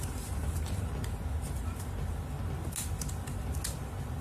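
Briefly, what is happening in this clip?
Small, scattered plastic clicks and scratches as fingers pry and pick at a small phone battery's casing, a few sharper snaps standing out, over a steady low hum.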